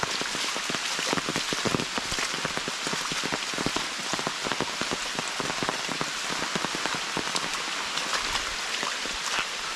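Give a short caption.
Steady rain falling, with many individual drops ticking sharply on a surface close by.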